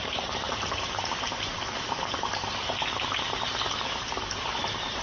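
Besan-battered potato slices (aloo pakoras) deep-frying in hot oil: a steady, quiet bubbling with many small crackles.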